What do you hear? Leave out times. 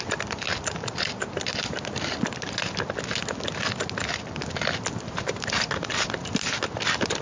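Wood campfire crackling, with irregular sharp pops and snaps throughout, a few standing out louder.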